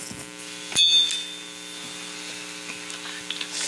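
A sharp metallic strike about a second in, ringing briefly with high tones, followed by a smaller second strike, over a steady hum.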